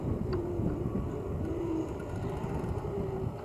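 Wind buffeting the microphone as a low, uneven rumble, with a faint wavering hum above it.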